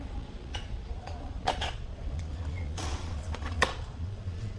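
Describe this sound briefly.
A handful of sharp, irregularly spaced clicks and knocks of tools and bike parts being handled at a workshop bench, over a steady low hum.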